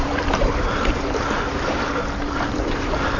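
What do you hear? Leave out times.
Steady rush of a swollen, fast-flowing river, with a steady low hum, and faint scrapes and clicks as a magnet-fishing rope is hauled in hand over hand across a stone bridge parapet.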